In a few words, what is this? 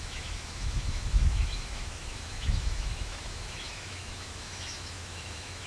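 bird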